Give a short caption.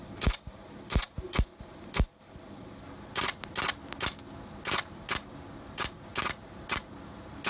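ARMY G36C gas blowback airsoft rifle firing single shots.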